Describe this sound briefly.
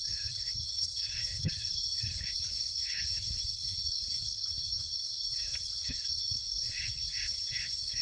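Night-time chorus of crickets: a steady high-pitched shrill.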